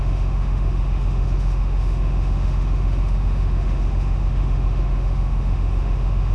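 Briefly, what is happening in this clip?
Sailing yacht's inboard engine running steadily under way, a constant low drone with no change in speed.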